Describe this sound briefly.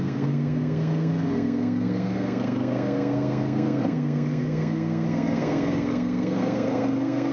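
Whipple-supercharged 5.4-litre V8 of a 2004 Ford Lightning running a long wide-open-throttle pull on a chassis dyno through a Borla exhaust.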